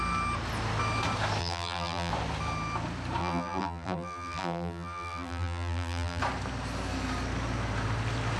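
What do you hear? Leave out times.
Heavy construction machine's diesel engine running under load.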